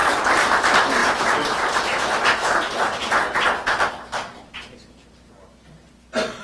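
Audience applauding, with dense crackling hand claps that thin out and die away about four and a half seconds in.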